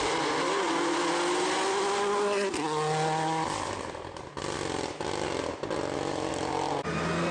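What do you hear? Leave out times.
Rally car engine at full throttle on a tarmac stage, revving hard and rising in pitch.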